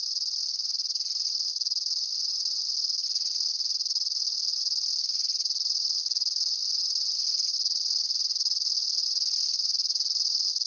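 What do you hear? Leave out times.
Summer field ambience of chirping insects.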